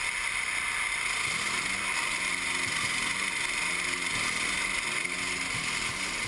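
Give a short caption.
Kart engine running at racing speed, heard from an onboard camera and largely buried under steady wind noise on the microphone, with the engine note faintly rising and falling.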